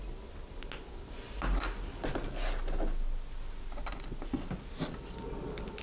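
Plastic Lego pieces being handled, giving a few faint, scattered clicks and clatters, the sharpest a little under two seconds in.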